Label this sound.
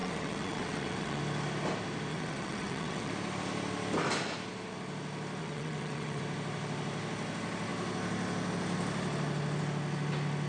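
tractor engine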